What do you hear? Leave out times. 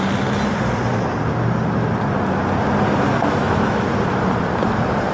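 Road traffic: a steady wash of car engine and tyre noise with a low hum underneath.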